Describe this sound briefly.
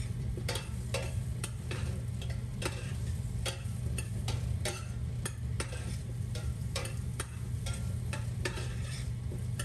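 A long metal spoon stirring and scraping in a stainless steel stockpot, with frequent sharp metal-on-metal clicks, over the sizzle of shallots and ginger frying in a little oil.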